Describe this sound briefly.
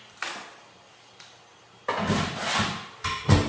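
Metal cookware being handled: about a dozen irregular knocks and clinks, some ringing briefly.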